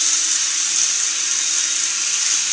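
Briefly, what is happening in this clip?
KATO N-gauge model trains running on track.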